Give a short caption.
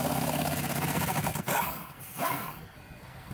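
Inside the cab of a 2015 Ford F-150, its 3.5-litre V6 engine running.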